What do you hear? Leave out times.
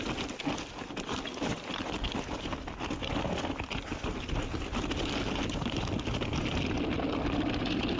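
Mountain bike riding down a rocky singletrack: tyres crunching over loose stones and the bike rattling, with many sharp knocks as it hits rocks.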